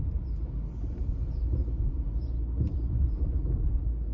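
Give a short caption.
Car driving at town speed, heard from inside the cabin: a steady low road and engine rumble.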